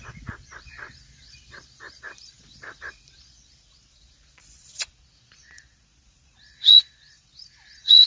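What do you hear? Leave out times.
Grey francolin calling.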